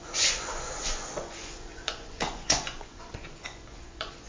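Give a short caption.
Knife slicing peeled almonds on a wooden chopping board: a series of irregular, fairly faint clicks and taps as the blade cuts through and meets the board.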